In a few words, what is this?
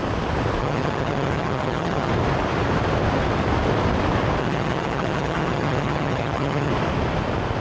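wind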